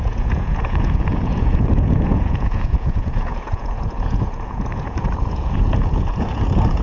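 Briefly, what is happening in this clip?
Mountain bike (a 29er) rolling over a gravel dirt road: a steady rumble of tyres and rattle from the bike, with wind buffeting the microphone in uneven gusts and scattered clicks.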